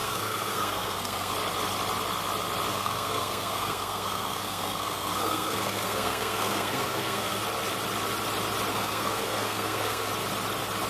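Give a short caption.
Engine and propeller of a Storch STOL light aircraft running steadily on the ground, heard close up from a camera on the airframe.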